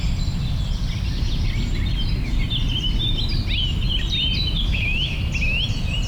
Wahner Heide, Köln, Deutschland - forest ambience /w birds and aircraft
Köln, nature reserve Wahner Heide / Königsforst, very close to the airport, forest and heathland spring ambience, an aircraft descends
(Sony PCM D50, DPA4060)